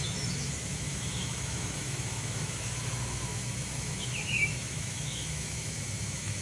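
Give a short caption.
Outdoor ambience: a steady low background noise with a few short, faint bird chirps.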